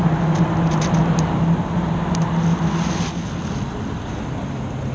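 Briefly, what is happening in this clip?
An engine running steadily with a low hum, its pitch shifting only slightly.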